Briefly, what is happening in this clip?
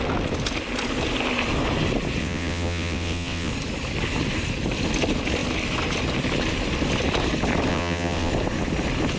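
Wind buffeting a mountain-bike rider's camera microphone while riding, as a loud, rough rush.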